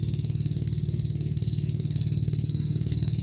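A small engine running steadily at idle, a fast even putter with a low hum.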